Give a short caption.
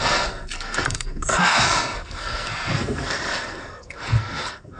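A man's heavy, strained breathing as he hauls on a rod against a big fish he cannot lift.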